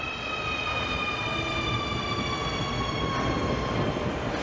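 Nuremberg U-Bahn train running through the underground station: an electric motor whine slowly falling in pitch fades out about four seconds in, over a low rumble that grows louder.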